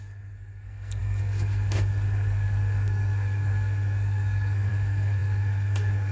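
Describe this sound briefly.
Steady electrical mains hum with a faint high whine.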